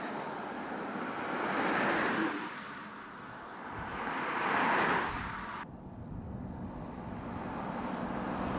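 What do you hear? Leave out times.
Road traffic passing at speed: cars and a truck go by one after another, each a rising and fading rush of engine and tyre noise.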